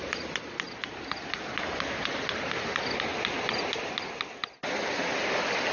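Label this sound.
rocks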